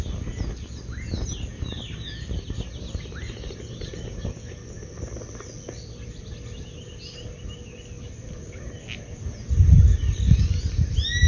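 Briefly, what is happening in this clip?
Outdoor evening ambience: birds chirping and calling, over a high, fast, even ticking.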